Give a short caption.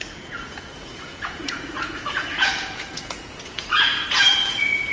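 A group of crimson rosellas calling: harsh chattering and squeaky calls mixed with clear, bell-like whistled notes.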